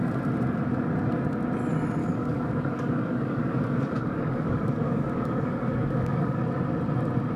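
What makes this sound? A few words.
machine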